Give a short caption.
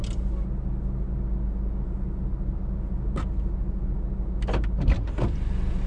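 Steady low hum of a Honda sedan running while parked, heard from inside the cabin.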